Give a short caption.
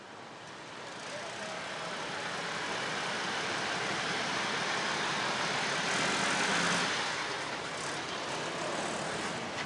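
Wind rush and traffic noise while riding a scooter through town traffic.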